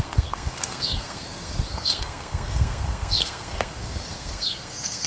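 Small birds chirping in short, separate high calls, several every second, over a low rumble with soft thumps.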